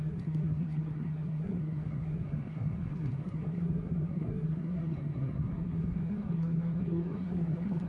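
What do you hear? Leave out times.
Airbus A319-111's CFM56 turbofan engines running at low thrust, heard inside the passenger cabin as a steady low hum with a thin steady whine.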